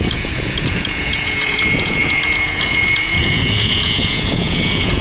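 Model powerboat's OPS 3.5 cc glow engine with a silenced pipe running at speed, a steady high whine with a lower engine note that rises about three and a half seconds in. Wind noise on the microphone runs under it, with a faint irregular ticking.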